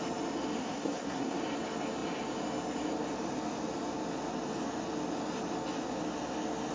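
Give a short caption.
Airbrush spraying paint, a steady hiss of air, over the steady hum of a spray booth's fan.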